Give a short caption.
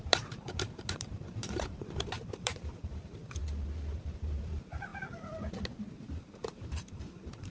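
Thin plastic bottle crackling and clicking as it is gripped and cut with a utility knife.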